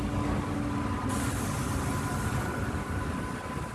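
Heavy marine diesel engine running, heard on board: a deep steady rumble with a constant hum over it. A brighter hiss joins about a second in.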